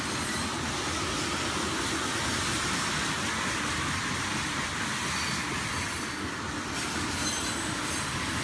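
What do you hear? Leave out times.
Freight train of railroad tank cars rolling past: a steady rumble of steel wheels on the rails, with a few sharp clicks now and then.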